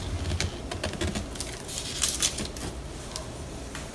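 Chef's knife cutting through a thin sheet of silver-leafed kaju katli (cashew fudge) on baking paper: soft, scattered clicks and crackles of the blade pressing through and meeting the paper, loudest about two seconds in.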